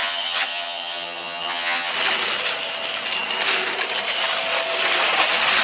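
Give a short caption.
Hart stick vacuum running with a steady motor whine while sucking up a pile of confetti-like debris from carpet, the pieces rattling and crunching through the head and into the bin in a dense, continuous crackle.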